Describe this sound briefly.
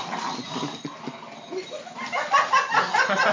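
A big dog and a small dog play-fighting.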